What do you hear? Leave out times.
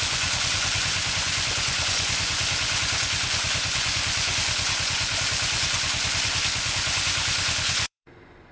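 Motorcycle engine running at steady road speed under a loud rush of wind on the microphone.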